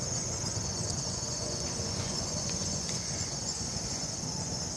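Insects trilling steadily with a high, continuous chirring, over faint background noise.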